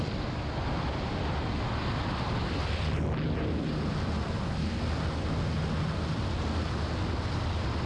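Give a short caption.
Heavy wind blast on the microphone from a Bajaj Pulsar NS200 ridden at high speed, with the bike's single-cylinder engine droning steadily underneath.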